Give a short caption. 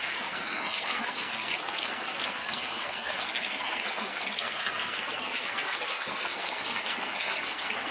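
Fast-flowing stream rushing over rocks and small cascades: a steady, unbroken rush of water.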